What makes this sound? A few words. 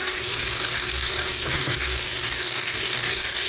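frying fish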